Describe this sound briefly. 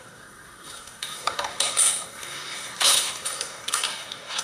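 Metal tool clicks, clanks and scrapes, coming irregularly, as a bicycle crank arm is taken off with a crank puller turned by an adjustable wrench.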